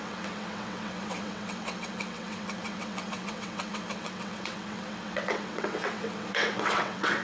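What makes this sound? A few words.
spice container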